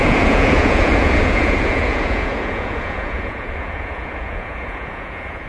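Tokaido Shinkansen train passing on the viaduct: a steady rushing noise that starts abruptly and then slowly fades as the train goes by.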